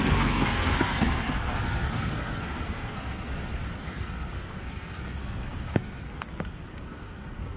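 A vehicle passes on a wet street: a tyre hiss that is loudest at the start and fades away over about three seconds. Under it, steady rain falls on an umbrella, with a few sharp drop ticks near the end.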